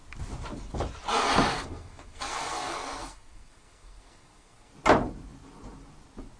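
Sliding paper door (fusuma) scraping and rattling in its track in two stretches, each about a second long, as a cat pushes through the narrow gap. One sharp knock of the door comes about four and a half seconds in.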